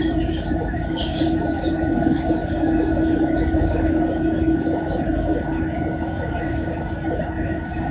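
Jet airliner engine and airflow noise heard inside the cabin during the climb: a steady rumble with a steady hum.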